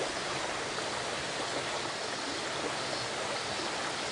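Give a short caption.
A stream running steadily, a full, even rush of water.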